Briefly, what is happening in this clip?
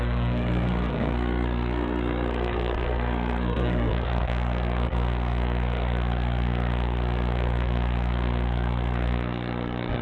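Loud, steady electrical buzz on the audio track of an analog FPV video link, a hum of many even tones that barely changes as the quadcopter manoeuvres.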